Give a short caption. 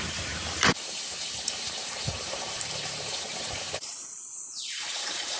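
A faint steady background like trickling water.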